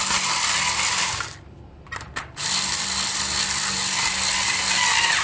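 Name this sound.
electric screwdriver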